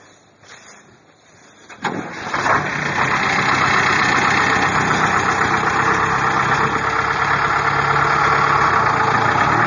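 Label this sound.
diesel engine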